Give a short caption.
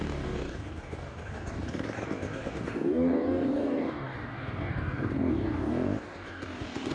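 Enduro dirt-bike engines working up a steep, rough forest trail, revving up and down in repeated bursts of throttle.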